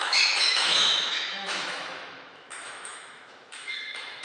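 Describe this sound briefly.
Table tennis rally: the ball clicking back and forth off the paddles and table in a quick, uneven run of ringing hits.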